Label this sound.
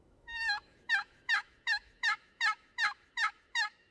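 turkey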